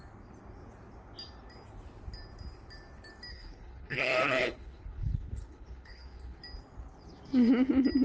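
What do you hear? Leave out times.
Sheep and goats of a mixed flock bleating.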